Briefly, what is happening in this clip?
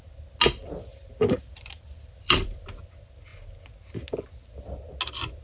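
Magnetic bases of a third hand's metal gooseneck arms snapping onto its steel base plate and being shifted about.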